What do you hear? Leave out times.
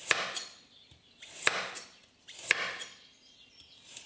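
Santoku knife slicing a carrot on a wooden cutting board.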